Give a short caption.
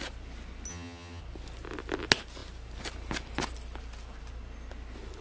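Pressure flaking a flint arrowhead.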